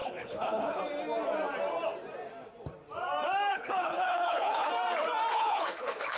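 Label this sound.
crowd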